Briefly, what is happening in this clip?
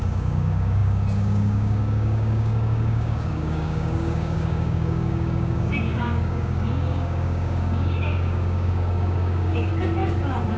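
KiHa 220 diesel railcar's engine running under power as the train pulls away from a station, heard from the driver's cab.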